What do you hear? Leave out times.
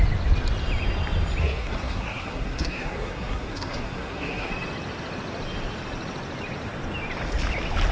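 Wind rumbling on the microphone, with birds chirping now and then.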